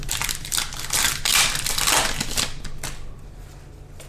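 Crinkling and rustling of a foil trading-card pack wrapper being torn open and handled, along with cards sliding against each other. The rustling peaks about one and a half seconds in and dies away before the end.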